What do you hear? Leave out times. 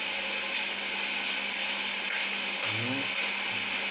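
Scattered light clicks and knocks over a steady background hiss and hum.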